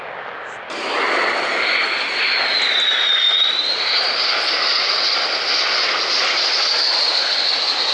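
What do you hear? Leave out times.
Military fighter jet engines in several cuts. First a pair of F-35A Lightning IIs on landing approach.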